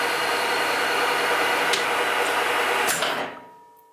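EMCO V13 metal lathe running on a threading pass, giving a steady mechanical running noise from the spindle and gear train. About three seconds in it is switched off and winds down, fading away within a second.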